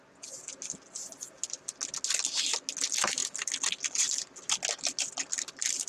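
Foil booster pack of trading cards being crinkled and worked open by hand, a stiff wrapper that resists opening: rapid, irregular crackling with a sharper crackle a little over three seconds in.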